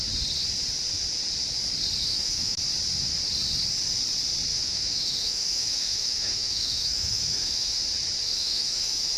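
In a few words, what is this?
insects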